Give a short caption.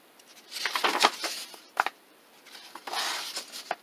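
Paper pages of a paperback coloring book being turned by hand one after another.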